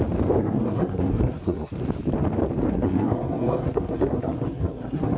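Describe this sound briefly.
Wind buffeting the microphone, loud and continuous, with the ridden horse's footfalls as it walks through dry grass.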